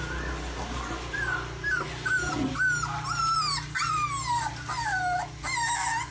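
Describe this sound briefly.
Young puppies whimpering and crying, many short high-pitched squeals that bend up and down in quick succession, over a steady low hum.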